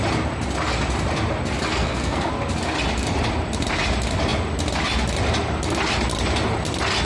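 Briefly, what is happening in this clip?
A QH-9905 hot-melt-glue carton erecting machine running: a fast, continuous clatter of clicking and knocking mechanisms over a steady low hum.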